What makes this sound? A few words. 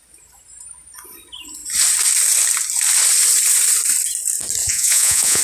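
rustling vegetation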